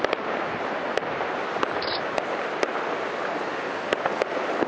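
Fireworks display: a dense, continuous rumble of bursts, broken by irregular sharp cracks.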